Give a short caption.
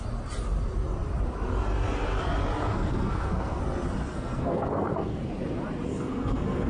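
Diesel city buses at a busy stop: a bus engine running at idle with voices of waiting passengers.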